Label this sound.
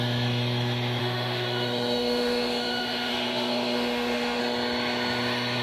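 leaf blower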